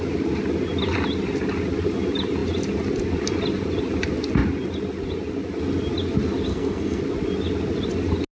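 Wind rumbling on the microphone, with two sharp knocks about four and six seconds in from the tent poles being handled and fitted together; the sound cuts off suddenly near the end.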